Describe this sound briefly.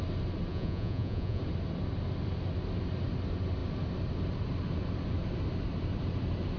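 Steady low rumble of a car cruising at highway speed, heard from inside the cabin: tyre and engine road noise with no change throughout.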